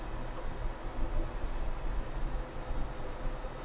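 Steady low hum with a faint hiss and no distinct event: background room noise between speech.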